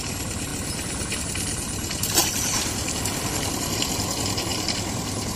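A small fish being hauled out of the river on a hand rod and line: a brief splash about two and a half seconds in as it leaves the water, over a faint steady low rumble.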